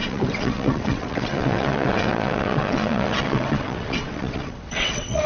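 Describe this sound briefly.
1940s cars driving on a street.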